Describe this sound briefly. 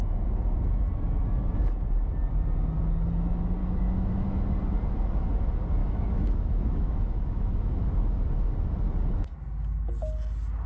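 Porsche Taycan accelerating hard, heard in the cabin: the electric drivetrain's whine rises in pitch again and again over a heavy rumble of tyre and road noise.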